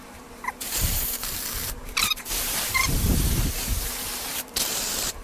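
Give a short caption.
Aerosol brake cleaner spraying into a motorcycle's rear brake caliper and bleeder port, flushing it out.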